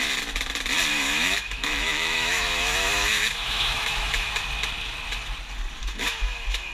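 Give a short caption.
Dirt bike engine ridden on the trail, its pitch rising and falling again and again as the throttle is opened and closed, heard from the rider's helmet camera with a low wind rumble on the microphone.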